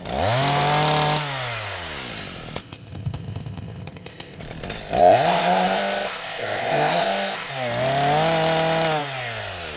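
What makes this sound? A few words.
chainsaw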